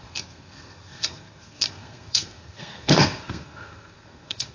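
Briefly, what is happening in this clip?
Thin sheet-metal strips being handled on a tiled table.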